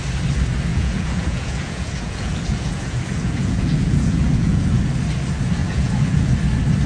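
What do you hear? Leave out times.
Rain falling during a thunderstorm, under a deep rolling rumble of thunder that swells and fades.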